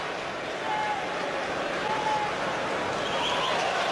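Steady stadium crowd noise: many voices of a football crowd blending into an even wash of sound.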